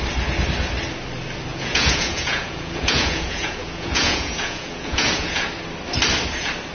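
Yamaha Enticer motorcycle being kick-started over and over, about one kick a second: each stroke of the kick lever spins the single-cylinder engine over with a short clattering whoosh, but it does not catch. The engine is being cranked on a newly fitted Honda CG125 carburetor.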